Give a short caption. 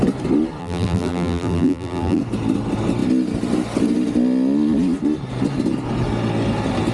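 Dirt bike engine running under load while riding, its pitch repeatedly rising and falling as the throttle opens and closes and the gears change.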